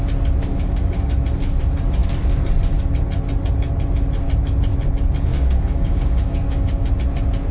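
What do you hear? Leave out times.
M62 diesel locomotive's two-stroke V12 diesel engine running steadily, heard from inside the driver's cab, a deep drone with a held hum over it.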